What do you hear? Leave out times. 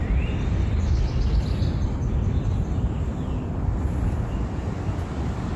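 Outdoor ambience.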